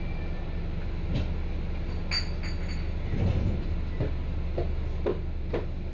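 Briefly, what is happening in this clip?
Double-decker bus heard from inside while running.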